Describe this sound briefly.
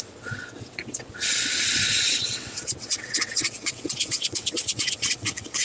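A cloth rubbing briskly over the plastic polarizer film on a multimeter's LCD, in quick back-and-forth wiping strokes.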